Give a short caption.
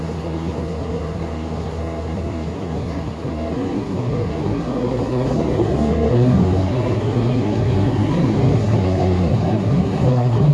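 2020 New Flyer XD60 Xcelsior articulated diesel bus heard from inside the cabin while under way.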